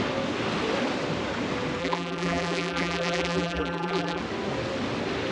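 Ocean surf breaking and washing up on a sandy beach, a steady rushing wash of waves.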